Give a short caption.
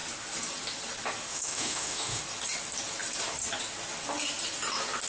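Paneer cubes deep-frying in hot oil in a kadai.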